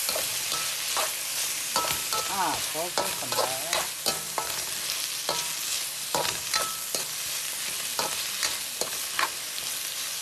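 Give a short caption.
Sliced celery and carrots sizzling in oil in a hot metal pan, with a steady frying hiss.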